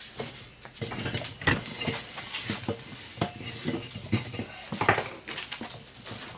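2-inch threaded steel pipe and tee being screwed together by hand: irregular metallic clinks and scrapes as the pipe turns on its threads.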